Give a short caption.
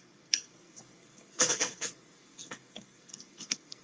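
Scattered clicks and scrapes of a red dot sight being fitted onto an M4-style airsoft rifle's top rail.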